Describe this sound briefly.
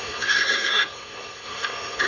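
Angle grinder with a thin cut-off disc cutting a notch into the aluminium rear dropout of a Xiaomi M365 scooter frame: a loud, high-pitched metal-cutting whine with ringing tones and a wavering pitch. It drops away briefly several times.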